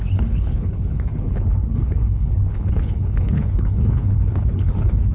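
Car rolling down a cobblestone street: a steady low rumble of the tyres on the stones, with many small clicks and rattles.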